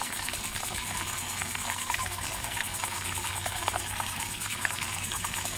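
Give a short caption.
Water flowing in a small rural irrigation channel, trickling and splashing steadily.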